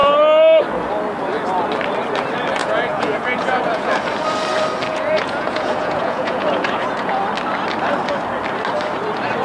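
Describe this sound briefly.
Indistinct calling and chatter from players and spectators.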